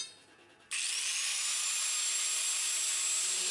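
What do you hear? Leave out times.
Angle grinder with a cut-off wheel grinding a hole through the steel wall of a 55-gallon drum.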